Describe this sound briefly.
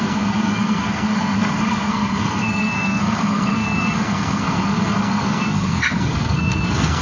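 Crown Sumo rice combine harvester's diesel engine running steadily while it travels on its tracks, with its warning alarm beeping at an even pace.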